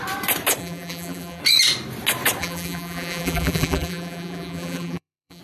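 Small pet parrots (conures): a short, loud squawk about one and a half seconds in, scattered clicks, and a quick run of wing flaps about three and a half seconds in.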